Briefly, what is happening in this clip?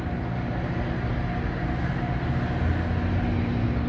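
NJ Transit commuter train of Comet coaches pulling out of the station: a steady rumble of wheels rolling over the rails as it accelerates.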